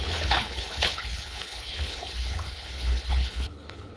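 Pork pieces sizzling as they fry in fat in a large aluminium pot, the meat done. A spoon clicks against the pot a few times as the pieces are stirred and lifted. The sizzle cuts off suddenly near the end.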